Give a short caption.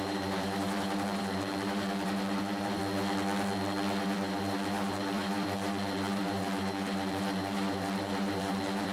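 Brushless motors and 10-inch propellers of a 450-size quadcopter, heard from a camera mounted on its frame, humming loud and steady with a thin high whine above.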